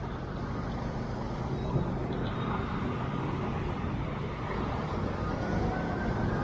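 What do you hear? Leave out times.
Downtown street traffic: cars passing steadily on a multi-lane city street, growing gradually louder.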